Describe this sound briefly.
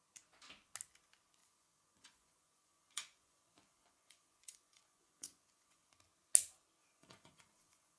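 K'nex plastic rods and connectors clicking as they are handled and snapped together by hand: irregular sharp clicks.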